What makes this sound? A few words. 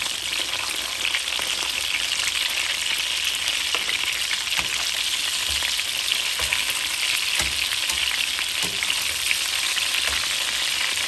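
frying food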